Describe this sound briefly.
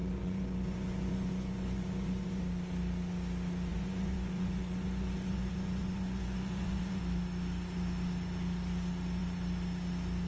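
Boat engine running steadily under way, a constant hum with no change in speed, with the wake's water rushing and hissing alongside.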